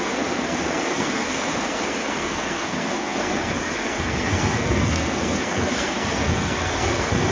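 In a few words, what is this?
floodwater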